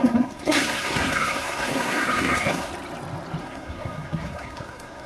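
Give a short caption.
A toilet flushing.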